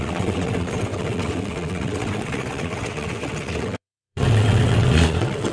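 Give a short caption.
Small boat's engine running steadily on the canal.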